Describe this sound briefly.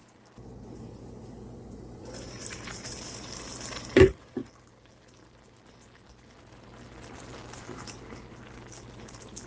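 Squash and vegetables in coconut milk simmering in a wide pan: a steady bubbling hiss.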